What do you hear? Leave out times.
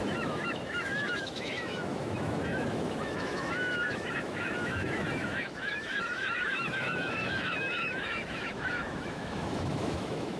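Waves washing.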